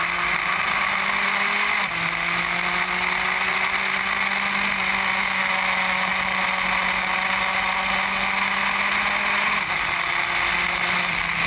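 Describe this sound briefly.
Formula Enterprise open-wheel race car's engine running at speed, heard onboard from the cockpit over a steady rush of wind noise.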